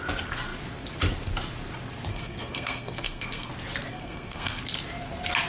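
A hand kneading marinated lamb shanks in a thick yogurt marinade in a stainless steel bowl: faint wet squishing with a few light clicks scattered through.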